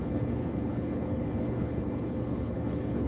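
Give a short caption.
EcoFlow River portable power station's cooling fan running steadily under a load of about 537 W from a brewing drip coffee maker, a constant whirring hum.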